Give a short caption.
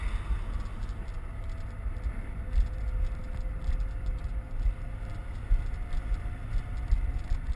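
Wind buffeting the microphone of a camera on a fast-moving bicycle, a steady low rumble mixed with tyre and road noise. Faint engine tones from the traffic ahead slowly rise and fall.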